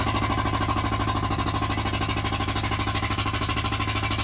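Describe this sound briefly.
Motorcycle engine running steadily on a ride.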